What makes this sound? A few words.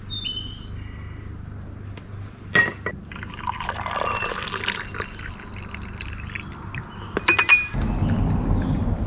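pouring liquid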